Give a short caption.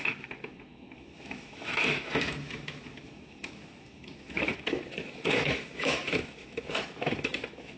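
Hard plastic housing of a SodaStream carbonator clicking and knocking as it is turned upright on the countertop and its parts are handled and fitted. The knocks come singly and irregularly.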